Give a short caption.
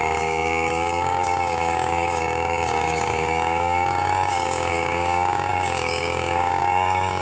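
Backpack brush cutter engine running at high speed, its pitch rising and falling over and over as the throttle is worked, while its round toothed disc blade cuts through tall weeds and grass.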